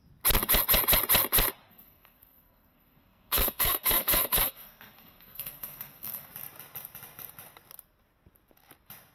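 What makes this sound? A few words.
airsoft gun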